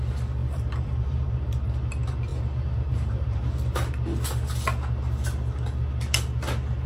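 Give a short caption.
Scattered light clicks and clinks of toy kitchen dishes and utensils being handled.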